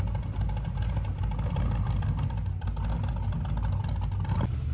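Car engine running loud at low revs, a deep exhaust note with a fast pulsing beat. The sound changes abruptly about four and a half seconds in.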